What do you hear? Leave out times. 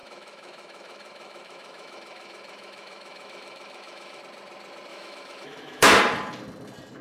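Hydraulic press running with a steady, slowly building machine drone as it pulls a steel connecting rod apart in tension.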